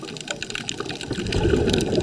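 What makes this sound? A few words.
underwater water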